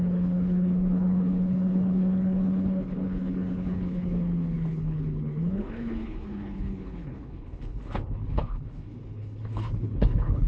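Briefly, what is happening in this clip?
2001 Mazda MX-5 1.8's four-cylinder engine driven hard on track.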